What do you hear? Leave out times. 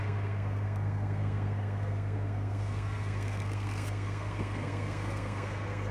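Assembly-line factory machinery droning steadily, with a strong low hum and a faint high whine.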